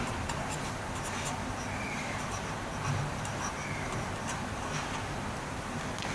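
Felt-tip marker writing on ruled notebook paper: faint scratching strokes with a few small ticks.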